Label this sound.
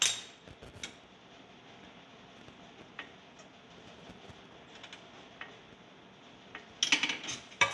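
ratchet wrench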